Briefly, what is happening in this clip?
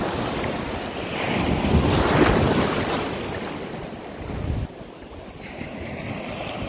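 Small surf breaking and washing up a sandy beach at the water's edge.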